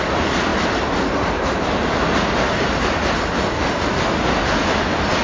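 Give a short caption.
New York City Subway train running through the station at speed: a steady, loud rumble of steel wheels on the rails.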